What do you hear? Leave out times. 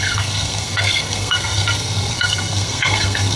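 Metal spoon stirring a cornflour-and-water slurry in a small steel bowl, faint.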